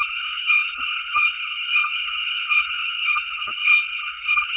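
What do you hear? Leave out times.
Lined antfrog (Lithodytes lineatus) calling.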